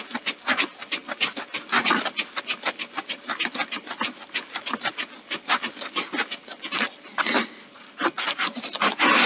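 Screwdriver driving a long screw into the sheet-metal case of a Betamax power supply: a run of faint, quick clicks and scrapes, several a second. A few louder knocks near the end as the case is handled.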